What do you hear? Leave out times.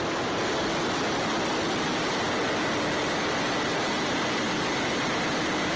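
Bixler 3 foam RC plane's electric motor and pusher propeller running steadily in flight, heard from its onboard camera under heavy wind rush.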